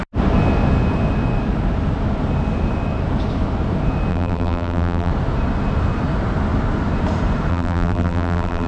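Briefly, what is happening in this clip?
Steady rumble of wind and city traffic recorded while cycling through the streets, broken by three brief dropouts.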